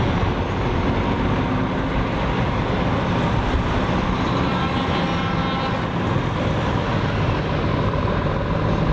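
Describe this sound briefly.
Lorry tractor units driving past in a convoy, their diesel engines running, with truck air horns sounding several times.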